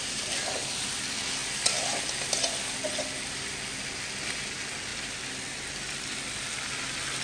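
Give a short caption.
Chicken and onions frying in oil in a metal pot, sizzling steadily while a steel spatula stirs and scrapes through them, clicking sharply against the pot a few times.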